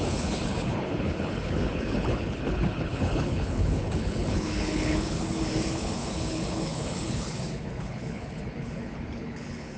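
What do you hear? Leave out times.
SEPTA Silverliner V electric multiple-unit commuter train passing close by.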